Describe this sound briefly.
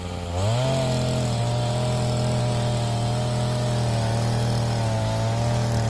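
Petrol brush cutter running at high throttle while it cuts grass. Its engine note dips briefly and picks back up several times as the cutting head meets thicker growth.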